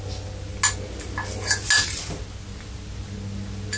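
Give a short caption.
Sun conure bathing in a ceramic mug of water: a handful of short, sharp splashes and taps against the mug, some with a faint ringing tone.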